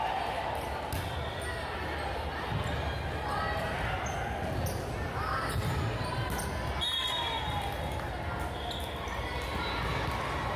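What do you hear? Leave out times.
Volleyball rally in a large echoing gym: the ball being struck with sharp smacks, sneakers squeaking briefly on the hardwood floor, and players calling out over background chatter.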